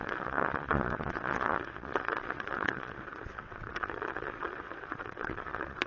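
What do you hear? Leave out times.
Heavy rain pattering on a car, with many drops ticking on the glass.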